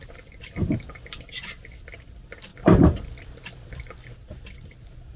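Soft, sticky scraping and small clicks of peanut butter being spread on bread on a wooden cutting board. There is a soft knock about a second in and a short, louder knock about three seconds in.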